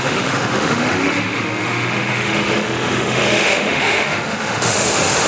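Off-road pickup truck engine revving hard as the truck drives through mud, its pitch rising and falling with the throttle. The sound changes character about four and a half seconds in.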